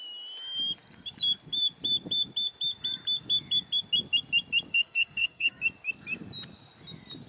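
Great stone-curlew (great thick-knee) calling: a single rising whistle, then a fast, even run of loud whistled notes, about five a second, that slowly drop in pitch. Near the end this gives way to a fainter, higher wavering whistle.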